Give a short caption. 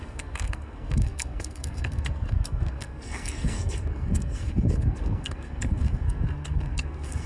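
Eating a cooked stone crab by hand: pieces of crab shell cracking and being picked apart in many short, sharp clicks and cracks, with chewing and sucking of the meat, over a steady low background rumble.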